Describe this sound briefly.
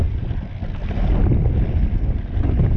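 Wind buffeting the microphone of a camera carried on a mountain bike ride down a dirt trail, mixed with tyre and trail rumble.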